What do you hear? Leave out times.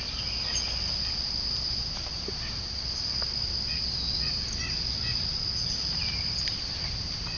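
Steady high-pitched chorus of evening insects, with scattered faint chirps above a low rumble.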